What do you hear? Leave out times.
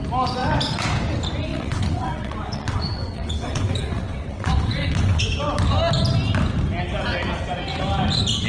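A basketball dribbled and bouncing on a hardwood gym floor during a game, with players and spectators calling out in the echoing gym.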